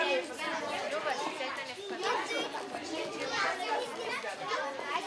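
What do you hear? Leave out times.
A crowd of young children chattering and calling out over one another, with many voices overlapping continuously and no single speaker standing out.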